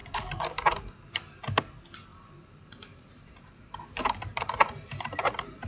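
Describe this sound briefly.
Typing on a computer keyboard as numbers are entered into a spreadsheet: short runs of quick keystrokes.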